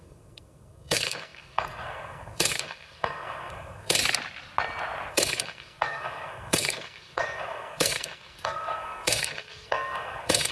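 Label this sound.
rifle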